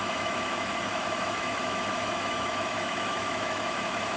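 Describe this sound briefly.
BMW car engine idling steadily, with a constant high whine running through the engine noise.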